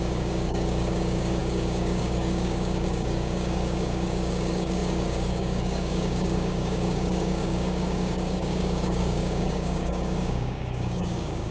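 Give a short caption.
Portable sawmill's engine running steadily at working speed as the saw goes through a walnut log, with a hiss of cutting over the engine note.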